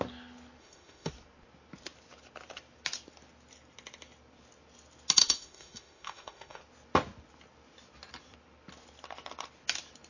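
Scattered light clicks and taps of spice jars and a metal measuring spoon being handled while seasonings are added to a pot, with a brief rattle of rapid clicks about halfway through.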